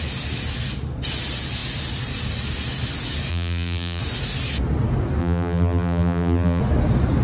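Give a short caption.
Compressed-air automotive paint spray gun hissing while the trigger is held, stopping briefly several times as it is released between passes, over a steady low hum.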